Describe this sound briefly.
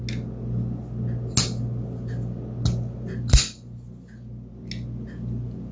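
Ganzo Adimanti Neformat folding knife on ball bearings flipped open with the flipper tab: five sharp snaps as the blade swings out and locks, with a fainter click between each as it is folded shut. A steady low hum from a fridge and freezer runs underneath.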